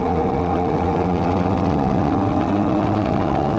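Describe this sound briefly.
Kawasaki Versys 1000's inline-four engine running at a steady cruise, its pitch drifting gently up and down with the throttle through the bends, over a steady rush of wind and road noise.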